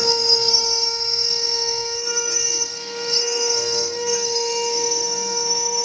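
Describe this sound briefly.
Router running at a steady high-pitched whine while it mills an arc-shaped slot through an acrylic sheet.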